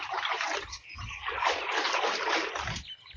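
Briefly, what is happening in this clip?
Water splashing as a mud-caked plastic toy gun is washed clean, coming in irregular bursts with a couple of brief breaks.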